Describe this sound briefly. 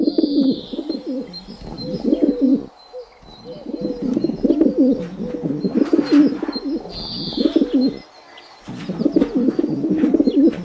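Outdoor birdsong.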